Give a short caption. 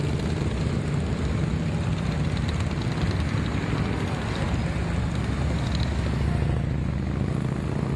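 Motorcycles, cars and pickups passing in a steady stream of traffic. Their engines blend into a continuous, loud, low drone with no gaps.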